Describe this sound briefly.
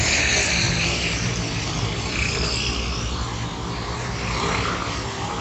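Outdoor city street ambience.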